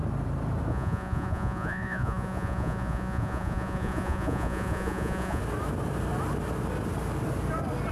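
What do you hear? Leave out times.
Jet boat running at speed across a lake, its engine and water noise loud and steady, with wind buffeting the microphone. A few brief cries from the riders rise above it.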